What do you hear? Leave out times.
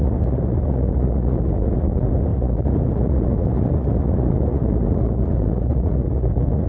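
Yamaha V-Max 1200's V4 engine running under way, mixed with the steady low rumble of wind buffeting the microphone at road speed.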